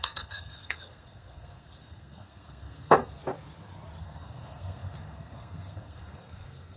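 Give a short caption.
Metal spoon and bowl handling while cherry marmalade is spread over rolled-out dough.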